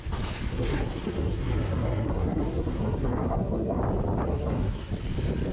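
Mountain bike riding fast down a dirt forest trail: continuous tyre rumble with frequent rattles and knocks over roots and bumps, under heavy wind buffeting on the chest-mounted camera's microphone.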